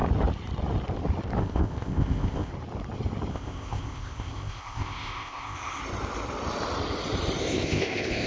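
Gusting wind buffeting the microphone, with the jet noise of a British Airways Airbus A320 on approach rising over the last few seconds.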